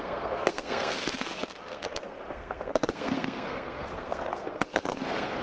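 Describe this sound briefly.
Aerial fireworks bursting in rapid succession, many sharp bangs and dense crackling stars one after another.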